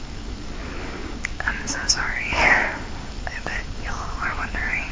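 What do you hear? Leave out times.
A woman whispering: a steady stream of whispered talk, with sharp hissing s-sounds.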